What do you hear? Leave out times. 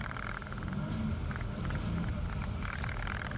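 Jeep Renegade Trailhawk driving slowly over a potholed dirt road, heard from inside the cabin: a steady low rumble of engine and tyres.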